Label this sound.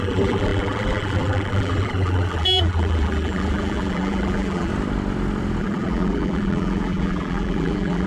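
motorcycle engine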